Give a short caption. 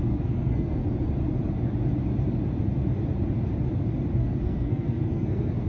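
Steady cabin noise inside a Boeing 737-800 airliner: a constant low rumble of its CFM56 engines and the airflow past the fuselage, with a faint steady high whine on top.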